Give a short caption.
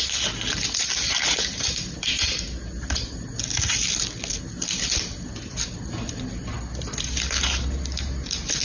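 Dry papery skin of a brown onion being peeled off by hand, with irregular crackling and tearing, and a few sharper clicks and knocks among them.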